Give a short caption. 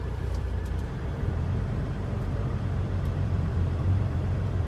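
Semi-truck's diesel engine and road noise under way, heard from inside the cab as a steady low drone.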